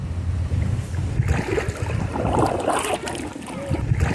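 Water splashing and dripping from kayak paddle strokes, with wind noise rumbling on the microphone. The splashes pick up about a second in.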